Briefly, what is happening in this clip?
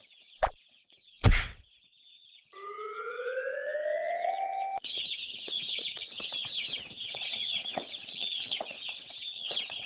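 Domestic chicks peeping, many at once in a dense, high, continuous chorus.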